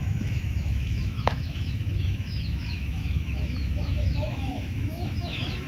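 Birds chirping over and over in short, high, falling notes above a low steady rumble, with one sharp click about one and a half seconds in.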